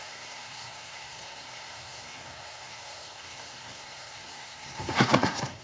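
Shrimp stir-fry in its sauce sizzling in a hot frying pan, a steady even hiss. About four and a half seconds in, a spatula stirs and scrapes the pan, briefly the loudest sound.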